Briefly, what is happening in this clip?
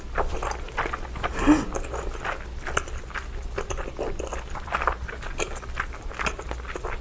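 Close-miked eating of spicy bibim noodles with wide Chinese glass noodles: strands slurped into the mouth and chewed.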